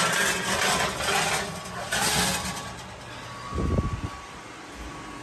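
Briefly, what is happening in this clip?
Cooking dishes being handled in an open oven: three dull knocks and two short bursts of scraping against the metal rack, over a low steady hum.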